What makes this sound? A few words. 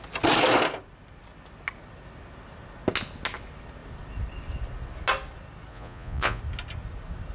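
mallet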